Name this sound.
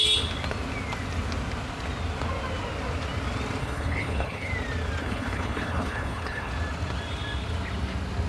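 vehicle horn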